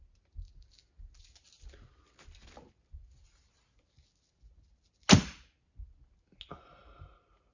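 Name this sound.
bow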